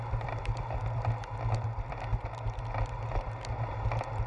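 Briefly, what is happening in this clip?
Bicycle riding over wet pavement, heard through a handlebar-mounted action camera: a steady, loud low rumble of road vibration and wind, with frequent light ticks and clicks.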